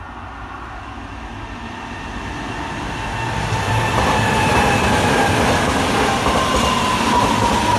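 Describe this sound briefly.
Kintetsu Minami-Osaka Line electric train passing over a level crossing.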